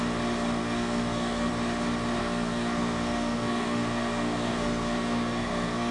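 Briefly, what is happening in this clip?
A 20-year-old Bryant air-conditioning condenser running: a steady, even hum from the unit with a faint low pulsing.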